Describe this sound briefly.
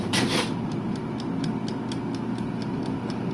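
Mondial air fryer running: a steady fan hum under the rapid, even ticking of its mechanical timer counting down.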